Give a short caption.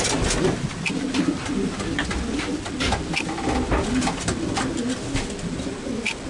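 A flock of racing pigeons cooing in an enclosed loft, many birds overlapping, with scattered sharp clicks among them.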